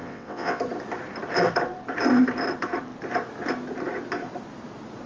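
Scattered light metallic clicks and knocks from hands working parts on a drill press head near the chuck, the loudest about two seconds in.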